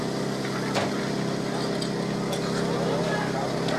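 Portable fire pump's engine running steadily at the competition base, with a sharp click about a second in and faint crowd voices.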